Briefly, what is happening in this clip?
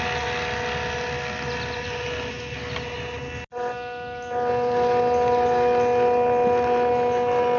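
FMS Chevrolet K10 mini RC crawler's small electric motor and drivetrain whining at a steady pitch as it crawls over roots.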